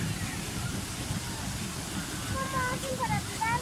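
Steady low rush of churning water from a pedal boat being pedalled hard, with a voice speaking faintly near the end.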